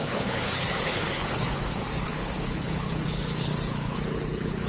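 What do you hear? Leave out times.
Steady city road traffic: motor vehicle engines and rumble.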